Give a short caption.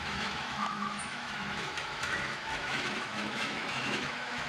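Battery-powered LEGO Duplo train running along plastic Duplo track: its small electric motor runs steadily, with many quick clicks from the wheels on the track.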